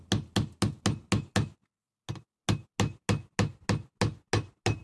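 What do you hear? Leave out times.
Roofer's hatchet hammering a nail through a metal hold-down clip on a metal roof panel.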